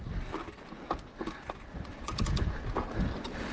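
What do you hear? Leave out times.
Mountain bike riding over rocky dirt singletrack: the tyres rumble and crunch over dirt and stones, and the bike rattles and knocks over the bumps.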